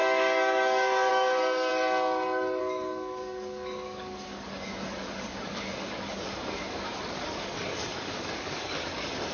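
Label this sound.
train horn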